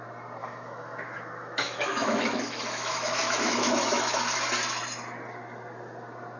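Tank toilet flushing: a sudden rush of water starts about one and a half seconds in, runs for about three seconds, then fades away.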